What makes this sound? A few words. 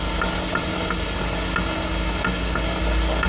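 clicks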